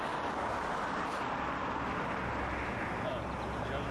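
Road traffic noise: a vehicle passing on a nearby street, a steady rushing sound that is strongest in the first half and eases slightly toward the end.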